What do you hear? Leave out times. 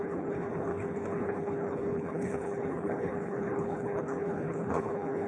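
Airbus A320 cabin noise while rolling along the ground after landing: a steady engine tone over a rumble from the undercarriage, with a few light knocks.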